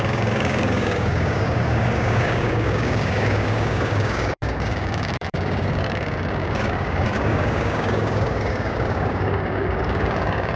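Engines of several stock cars racing on a short oval track, a loud steady drone. The sound cuts out abruptly for an instant about four seconds in and again about a second later.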